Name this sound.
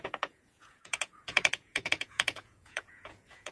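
wood chisel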